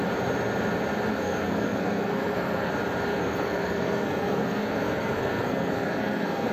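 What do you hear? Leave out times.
Ship's engine-room machinery running: a steady, loud drone with a constant high whine on top.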